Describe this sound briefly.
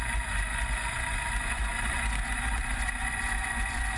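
Sidecar motorcycle engine running under steady load, heard close from the riding machine.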